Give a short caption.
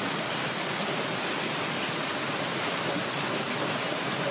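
Steady rush of running water through a fish grading machine, even and unbroken throughout.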